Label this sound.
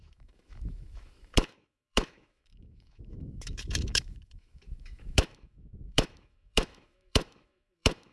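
pistol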